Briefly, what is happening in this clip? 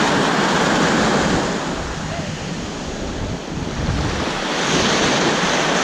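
Small sea waves breaking and washing up a sandy shore, with wind buffeting the microphone.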